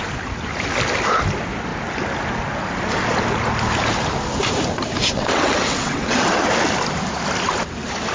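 Small waves lapping and washing over a pebbly lakeshore, coming in swells, with wind.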